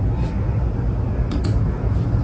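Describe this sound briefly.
Typing on a slim low-profile computer keyboard: quick key clicks in short bursts.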